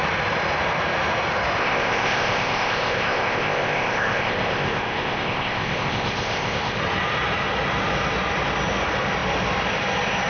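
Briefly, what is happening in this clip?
Boeing 737-900ER BBJ's CFM56-7B jet engines running at taxi power as the jet rolls past: a steady jet whine and hiss, with faint tones that drift slowly in pitch.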